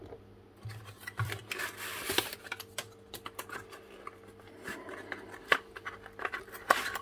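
Cardboard packaging of a Wiha non-contact voltage tester being handled and slid out of its box: scattered rubbing, scraping and light clicks of card on card. A faint steady hum runs underneath.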